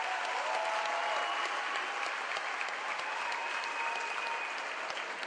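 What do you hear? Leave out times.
Audience applauding.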